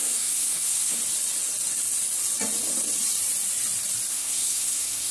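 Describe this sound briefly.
Chopped green capsicum frying in oil in a nonstick pan, a steady sizzle. A wooden spatula stirs it, scraping against the pan now and then.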